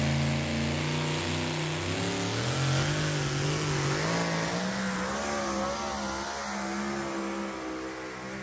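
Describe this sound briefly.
Modified pulling pickups' engines at high revs as they drag a weight-transfer sled. The engine note climbs at the launch and holds steady.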